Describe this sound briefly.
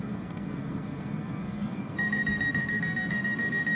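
Door-closing warning tone of a Stadler Citylink tram-train.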